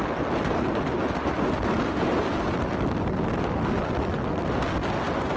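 Wind blasting across the microphone aboard a powerboat running at speed, over the steady rush of the boat's engine and hull on the water.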